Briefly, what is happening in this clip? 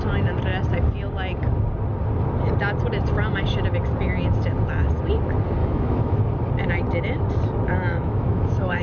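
A woman talking inside a moving car's cabin, over the car's steady low road and engine rumble.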